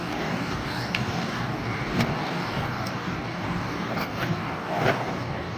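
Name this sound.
wrench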